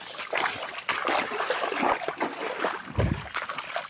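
Floodwater sloshing and splashing with each stride as people wade deep through it, in repeated surges. There is a short low thud about three seconds in.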